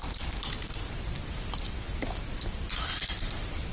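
Keystrokes on a computer keyboard as a terminal command is typed: a quick run of soft clicks in the first second, a few scattered taps, then another short run about three seconds in.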